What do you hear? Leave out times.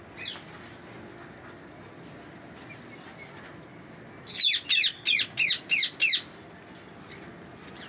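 Indian ringneck parakeets squawking.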